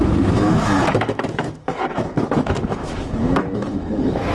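Skateboard wheels rolling on concrete, with a cluster of sharp clacks and bangs about a second in and another single crack near the end: the board and the skater striking the ground during bails.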